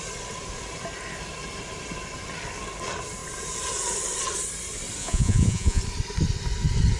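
Wood fire burning under a clay cooking pot: a steady hiss with a few faint crackles. From about two-thirds of the way in, a loud low rumbling comes and goes in uneven gusts.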